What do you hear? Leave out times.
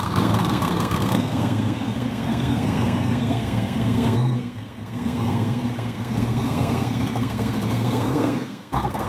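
Modified V8 engines of pro street muscle cars, loud, running and revving as the cars drive past. The sound changes abruptly several times as one car's engine gives way to the next.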